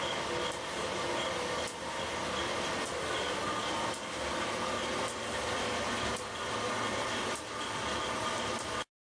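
A machine running steadily, with a light click about once a second; it cuts off suddenly near the end.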